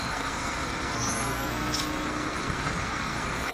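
Steady road traffic noise on a city street, with a double-decker bus running close by.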